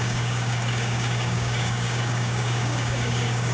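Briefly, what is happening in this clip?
A steady low hum, like an engine idling, over a faint hiss, unchanging throughout.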